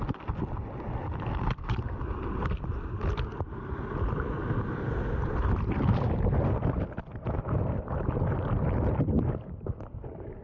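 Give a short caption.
Whitewater rapid rushing loudly around a kayak.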